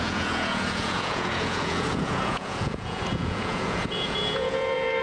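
Loud, steady highway traffic noise from passing cars and trucks. A vehicle horn sounds briefly about two and a half seconds in, then honks again in a longer held note near the end.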